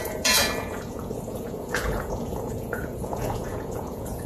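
A large metal spoon knocks twice against the side of a pot of curry, then stirs through the chicken and potatoes while the thin curry simmers with soft bubbling and dripping.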